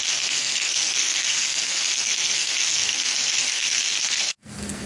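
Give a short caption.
Heavy rain pouring down on a street.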